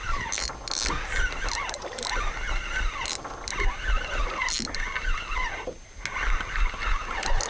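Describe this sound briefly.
Spinning reel being cranked to bring in a hooked fish, its gears whirring and squeaking, with knocks and low wind thumps on the microphone.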